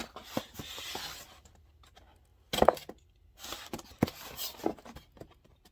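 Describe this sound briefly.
A cardboard shipping box being handled and opened by hand: irregular scraping, rubbing and rustling of cardboard.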